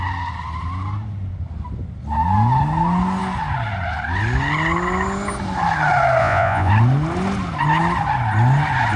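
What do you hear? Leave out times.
RAW Striker kit car's engine revving up and dropping back again and again as it is driven hard through tight turns, with tyres skidding on the loose, dusty surface.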